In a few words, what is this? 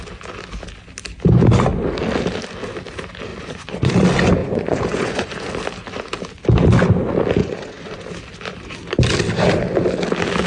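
gym chalk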